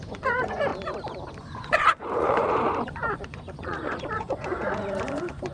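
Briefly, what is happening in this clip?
A flock of chickens clucking continuously as they feed, with a rooster crowing among them. Many quick sharp taps of beaks pecking grain from a plastic trough.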